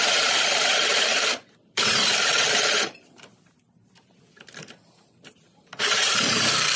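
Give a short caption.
Ryobi cordless drill turning a 4-inch hole saw through a sheet of board: a loud rasping cutting noise in long runs that stops and restarts several times.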